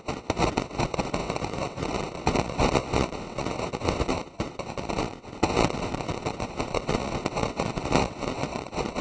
Sound effects > Objects / House appliances
Error TV 5 Noise Crushed
Error, Radio